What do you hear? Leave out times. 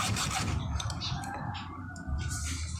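A bare hacksaw blade, held in the hand without a frame, sawing back and forth through a small capacitor in fast, rasping strokes. It stops briefly a few times.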